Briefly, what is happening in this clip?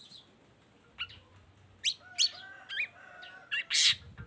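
Long-tailed shrike singing: volleys of short, sharp, high chirps broken up by scratchy chattering phrases, in bursts with short pauses between them.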